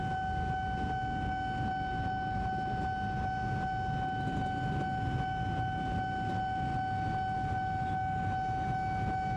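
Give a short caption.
Level-crossing warning siren sounding one loud, unbroken steady tone, signalling an approaching train, over the low rumble of motorcycle traffic waiting at the barrier.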